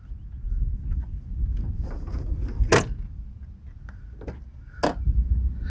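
A few sharp clicks and knocks over a low steady rumble, the loudest about two and a half seconds in and another about four and a half seconds in.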